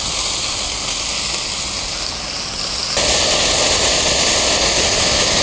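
Beef cubes and smoked bacon sizzling steadily as they sear in a cast-iron Dutch oven over hot charcoal, the meat giving off its juices as steam. The sizzle jumps louder about three seconds in.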